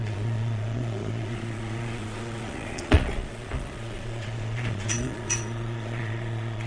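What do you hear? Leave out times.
Steady low electrical hum of dairy barn equipment.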